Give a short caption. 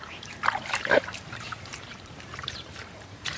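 Hands and bare feet squelching and splashing in shallow muddy water while groping in mud holes for fish: irregular short wet clicks, drips and splashes.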